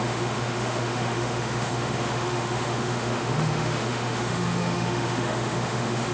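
Steady hum and rushing noise of running machinery such as a fan. A low drone is held under it, and a second hum tone comes in about three and a half seconds in. No clock ticks stand out.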